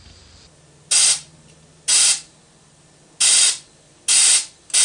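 Compressed air hissing from a pneumatic undercoating spray gun as its trigger is pulled in short blasts. There are four quick blasts about a second apart, then a longer one near the end, as the gun is test-fired at a low 35 psi.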